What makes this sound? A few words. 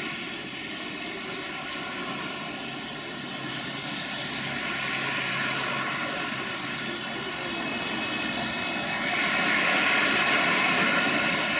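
truck engine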